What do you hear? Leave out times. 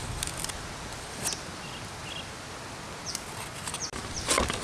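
Knife chopping peeled ginger on a thick wooden chopping board.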